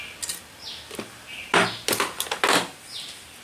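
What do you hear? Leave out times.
Scattered sharp clicks and knocks.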